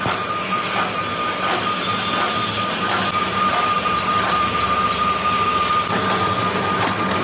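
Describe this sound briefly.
Metal shaping machine running.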